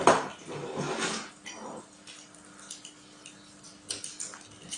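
A plastic pitcher's snap-on lid pressed shut with a sharp knock and some plastic rattling, then a few small clicks as the plastic cap of a juice bottle is twisted open near the end.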